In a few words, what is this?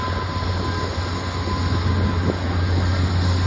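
diesel locomotive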